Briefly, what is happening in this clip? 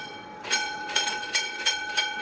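Warning bell of a hand-cranked level-crossing barrier ringing in a quick, irregular series of metallic strikes as the barrier is wound down.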